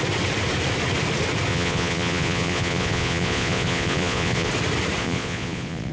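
Steady rushing of a small forest stream, fading near the end.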